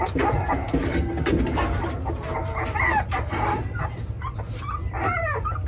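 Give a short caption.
Young puppies whimpering and squeaking in many short, high cries that rise and fall, with scattered clicks and taps between them.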